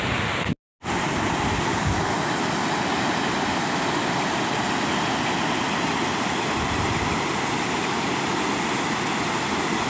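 Turbulent canal water rushing steadily through the arches of a brick canal fall (weir), a continuous even rushing. It cuts out for a moment about half a second in.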